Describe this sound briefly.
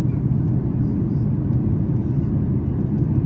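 Steady low rumble inside the economy cabin of a Boeing 737 MAX 8 climbing after takeoff: the CFM LEAP-1B engines at climb power and the rush of air past the fuselage.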